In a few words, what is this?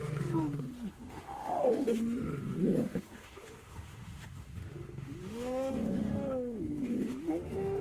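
lion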